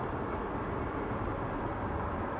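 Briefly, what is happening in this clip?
2001 Yamaha YZF-R6's 600 cc inline-four engine idling steadily.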